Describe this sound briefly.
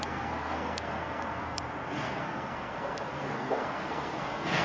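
Kobe Port Liner rubber-tyred automated guideway train running on its elevated concrete guideway, a steady rolling rumble with a few light clicks.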